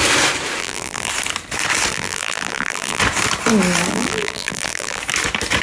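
Brown packing paper crumpling and crinkling as polish boxes are unwrapped, with a short wordless vocal sound, like a hum or 'ooh', about three and a half seconds in.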